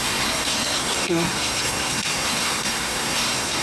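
Light, sparse clicks and ticks of thin card pieces being handled and slotted together by hand, the sharpest a little past halfway.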